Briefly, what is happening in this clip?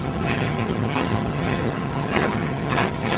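Diesel hydraulic excavator running steadily while it breaks apart a reinforced concrete bunker, with three bursts of crunching, cracking concrete and falling rubble.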